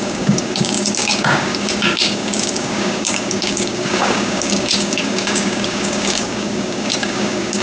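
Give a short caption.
Water from a tap running into a kitchen sink, with small clinks and knocks of things being handled. Scattered light clicks come first.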